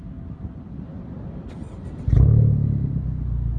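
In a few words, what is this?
car engine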